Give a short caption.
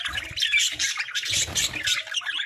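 A flock of budgerigars chirping and warbling in a dense, continuous chatter.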